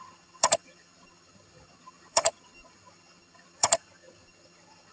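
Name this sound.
computer mouse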